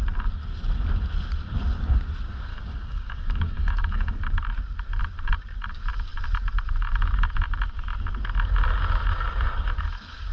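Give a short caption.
Wind buffeting the microphone of a skier's camera while skiing downhill, with the skis hissing and scraping over groomed snow.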